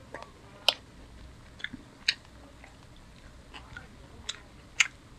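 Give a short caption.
Close-miked eating of chicken curry with rice by hand.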